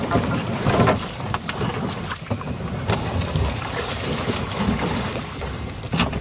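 Water splashing and sloshing around a wooden boat as it is pushed off into a river and a man wades beside it, with wind on the microphone and a few short sharp clicks.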